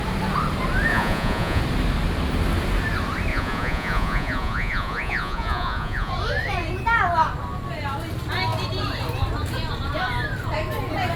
Sec., Jianguo S. Rd., Da'an Dist. - Walking on the road
Traffic noise, Building site, Go into the convenience store, Pupils
25 June 2015, ~16:00